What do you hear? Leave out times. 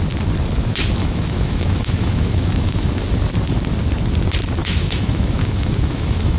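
Campfire of burning logs: a steady low rumble of flames with frequent sharp, irregular crackles and pops.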